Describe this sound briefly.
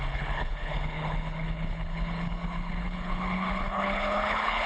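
Suzuki GSX-R1000's inline-four engine running hard around a race track, over steady wind noise.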